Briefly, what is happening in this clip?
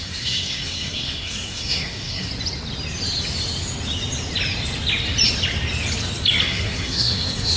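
Birdsong: many small birds chirping and twittering all through, with a low steady rumble beneath.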